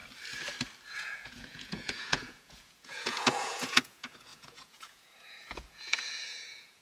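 Clear plastic storage bins being handled and rummaged through: a run of clicks and knocks as lids and contents are moved, with short stretches of rattling and shuffling and a low thump about five and a half seconds in.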